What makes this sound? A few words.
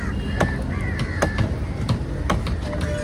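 crow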